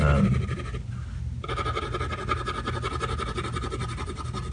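Colored pencil scratching on paper as it is worked over a painted illustration, over a steady faint whine and low hum. The sound cuts out briefly about a second in.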